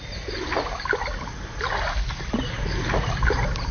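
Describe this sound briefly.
Shallow stream water splashing and trickling as people wade through it, in small irregular splashes, with a thin steady high tone behind.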